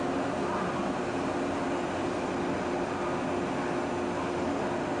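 JR West 117-series electric train standing at the platform, its under-floor equipment giving a steady hum with a low tone over a constant noise.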